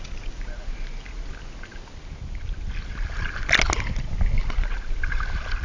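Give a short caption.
Shallow seawater sloshing and gurgling around a crab rake as it is swept through the water. There are three sharp splashes.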